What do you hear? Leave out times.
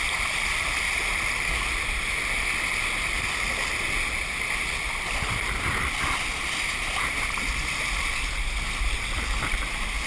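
Steady rush of water along the hull of a 29er skiff sailing at speed, mixed with wind on the camera microphone.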